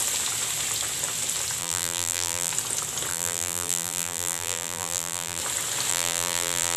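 Breadcrumb-coated chicken cutlets deep-frying in a pan of hot oil: a steady sizzle with many small crackles and pops.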